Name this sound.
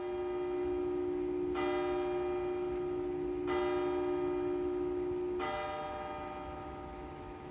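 church bell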